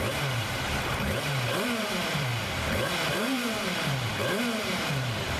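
The 2004 Yamaha YZF-R6's 600 cc inline-four is revved from idle through its stock exhaust. It gets about five quick throttle blips roughly a second apart, and the revs climb to around 6,000 rpm and fall back each time.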